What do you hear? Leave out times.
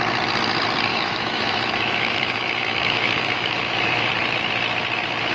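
A tractor engine running steadily under load, driving a rice (paddy) thresher whose drum and blower make a continuous whirring rush.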